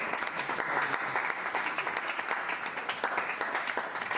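Audience applauding: a steady, dense clatter of many people clapping.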